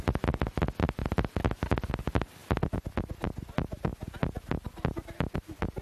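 A rapid, uneven run of sharp clicks and knocks, about half a dozen a second.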